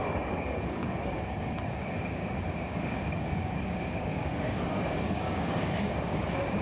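Intercity passenger train running at speed, heard from inside the carriage: a steady rolling rumble of wheels on rails, with a faint steady high tone over it.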